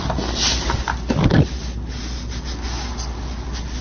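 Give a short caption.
A plastic bag of silicon carbide grit crinkling as it is handled, and loose grit crunching as it is pressed into wet JB Weld epoxy on a pistol grip. The sound comes in short, irregular bursts, about eight of them, with quieter gaps between.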